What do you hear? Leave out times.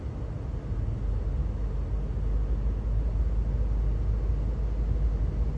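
Steady low rumble of a car driving at highway speed, heard from inside the cabin: road and engine noise.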